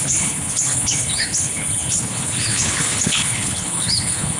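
Outdoor field ambience: a steady high-pitched insect drone with short bird chirps repeating every half second or so.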